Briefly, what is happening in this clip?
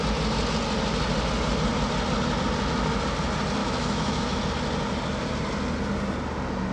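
EMD F-unit diesel locomotives hauling a passenger train, their engines running and wheels rolling on the rails as the train moves away.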